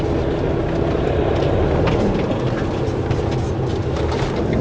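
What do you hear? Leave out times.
Camper van engine running while driving, with a steady hum and road noise.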